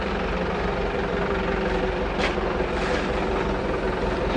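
Forklift engine running steadily, with one sharp click about two seconds in.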